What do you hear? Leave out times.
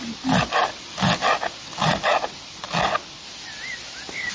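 Kitchen knife chopping fresh herbs on a plastic cutting board.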